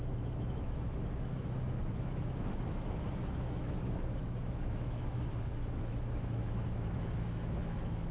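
Steady engine hum and road noise heard inside a moving city bus.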